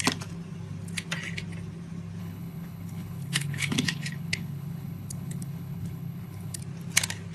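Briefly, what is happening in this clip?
Knife blade cutting into a bar of soap.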